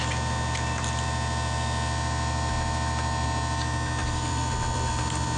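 Steady low electrical hum with a faint high tone, and a few light clicks as the chain sharpener's clamp and angle base are handled.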